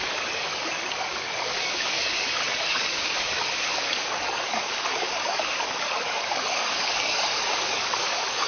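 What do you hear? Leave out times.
Running water of a stream, a steady, even rushing flow.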